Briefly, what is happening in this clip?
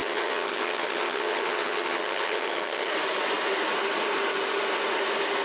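Steady rush of airflow over the canopy of a Grob Astir glider in flight.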